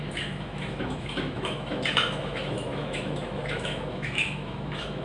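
Eating by hand: soft, scattered clicks and smacks of fingers working rice on plates and of chewing, over a steady low hum, with a sharper click near the end.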